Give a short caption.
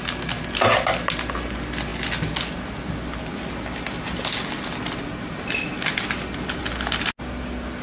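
Dishes and utensils clattering.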